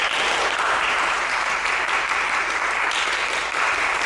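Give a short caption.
Audience applauding in a concert hall.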